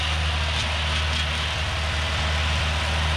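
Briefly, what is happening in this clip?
Ursus C-360 tractor's four-cylinder diesel engine running steadily under load as it drives a Z-042 mower through standing grass.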